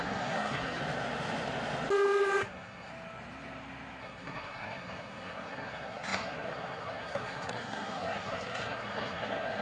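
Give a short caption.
Steady rumble of a passing passenger train.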